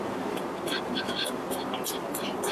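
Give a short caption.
Close-up mouth sounds of eating a soft steamed bun: a bite.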